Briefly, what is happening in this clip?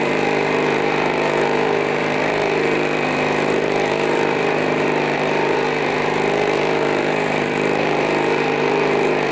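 Experimental pulsed magnetic motor running at a steady speed, its heavy rotor carrying eight large electromagnet coils spinning inside a ring of permanent magnets. It makes a loud, steady machine hum made of several steady tones.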